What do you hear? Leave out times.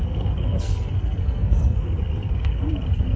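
Diesel engine of a vintage coach bus running at low speed with a deep rumble as the bus creeps forward.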